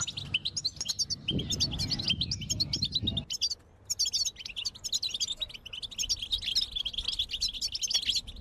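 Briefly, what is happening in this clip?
European goldfinch twittering.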